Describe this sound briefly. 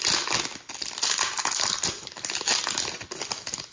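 Empty foil trading-card pack wrapper being crumpled and folded in the hands: a dense, crackling crinkle that goes on with little pause.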